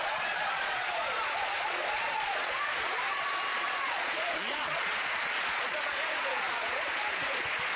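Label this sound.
audience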